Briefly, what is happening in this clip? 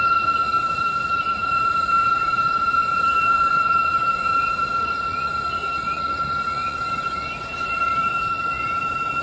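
A steady high-pitched tone with a fainter higher overtone, over a constant hiss.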